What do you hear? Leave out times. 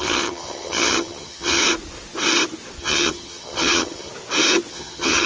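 Bee smoker's bellows squeezed over and over, each squeeze a short breathy puff of air pushed through the smoldering fuel.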